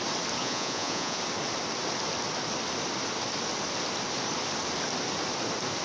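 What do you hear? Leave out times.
Swollen river rushing over rocks and through rapids.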